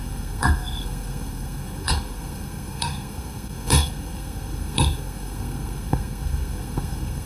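A thin metal dipping tool taps against a glass bowl five times, unevenly spaced, each a sharp click with a brief glassy ring, as it turns a truffle in melted chocolate.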